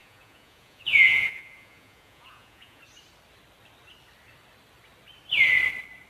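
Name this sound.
animal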